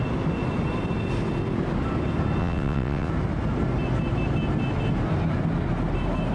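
Loud, steady rumble of vehicles on the move, with faint high tones coming and going in the middle and near the end.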